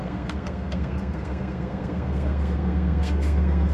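Steady low machine hum that grows louder a little past halfway, with a few light metallic clicks from a socket wrench on the oil-pan drain plug.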